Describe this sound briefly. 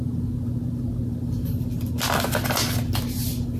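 Paper instruction leaflet rustling as it is handled and unfolded onto a desk.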